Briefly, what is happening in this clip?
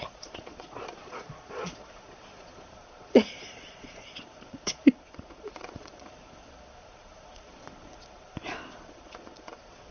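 Husky making short fussing vocal sounds at a treat held to its nose.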